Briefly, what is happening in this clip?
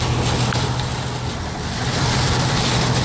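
Truck engine running with a steady low drone, heard from inside the cab, under a constant hiss of storm wind.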